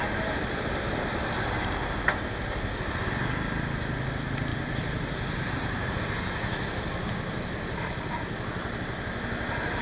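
Steady street traffic noise with motorbike engines running. It grows louder near the end as traffic passes close.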